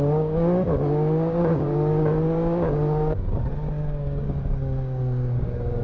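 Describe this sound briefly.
Yamaha Tracer 900 GT's three-cylinder engine pulling hard, heard from the rider's seat: its pitch climbs with short dips at each of three quick gear changes.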